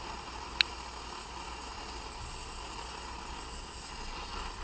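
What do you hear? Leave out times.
Optimus Hunter camping stove burning under a covered pot of water with a faint, steady hiss.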